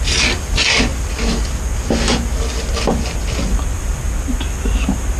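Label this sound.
person breathing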